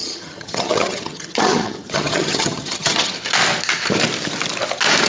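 Rummaging in a handbag and putting things down on a desk: rustling and clattering, with several sharp knocks.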